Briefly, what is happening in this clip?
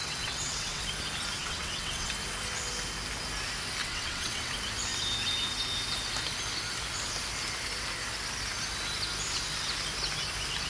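Forest ambience: birds chirping again and again over a steady high-pitched insect drone and a soft hiss.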